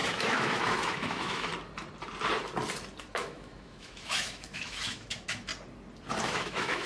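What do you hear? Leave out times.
Gloved hands scraping and pushing coarse granular bonsai soil across a clay-walled slab, heaping it into a low mound: gritty rustling and scraping in irregular bursts.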